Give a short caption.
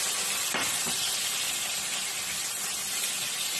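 Sliced onions sizzling as they fry in oil in a frying pan, stirred with a spatula.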